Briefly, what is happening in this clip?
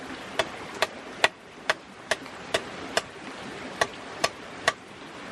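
Large bush knife chopping into green bamboo laid on a log.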